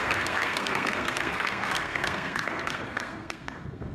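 Audience applause, many hands clapping, fading away about three seconds in.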